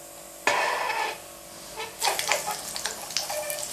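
Hot oil with black mustard seeds sizzling in a small tempering pan as sliced green chilies go in: a sudden burst of sizzle about half a second in, then steady crackling from about two seconds on.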